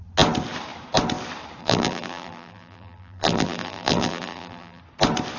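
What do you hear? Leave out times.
Glock 45 9mm pistol firing about twenty shots, each a sharp crack with a short ringing tail.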